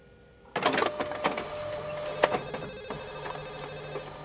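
Office background noise: a telephone ringing amid scattered clicks and a low machine hum, coming in sharply about a second in.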